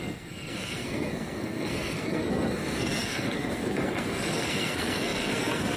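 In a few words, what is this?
ducted fan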